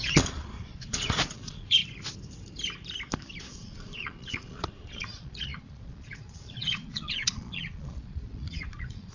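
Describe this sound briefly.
Caged budgerigars chirping and chattering in quick, short, high calls throughout.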